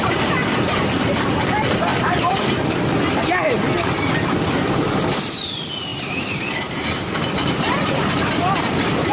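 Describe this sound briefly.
Carton folder-gluer machine running, a steady mechanical clatter of belts and rollers.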